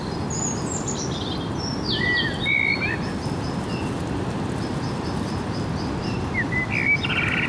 Unnamed Road, Kronshagen, Deutschland - Blackbirds and wind at dusk
Evening around sunset on a windy day, footway along a railroad embarkment beside dwellings, blackbirds singing and calling, constant wind in the populus and other trees as well as omnipresent distant traffic noise. Tascam DR-100 MK III built-in uni-directional stereo mics with furry wind screen. 120 Hz low-cut filter, trimmed and normalized.
Kronshagen, Germany